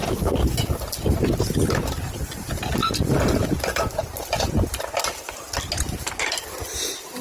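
Irregular clicks and clatter of kitchen scissors and oyster shells against a stainless steel pot as steamed oysters are handled and cut, over a low rumble that fades about four and a half seconds in.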